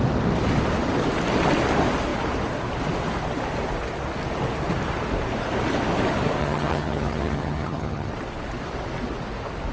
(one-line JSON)
{"title": "鐵板, Nangan Township - Sound of the waves", "date": "2014-10-14 13:49:00", "description": "At the beach, Sound of the waves\nZoom H6 +Rode NT4", "latitude": "26.14", "longitude": "119.92", "altitude": "13", "timezone": "Asia/Taipei"}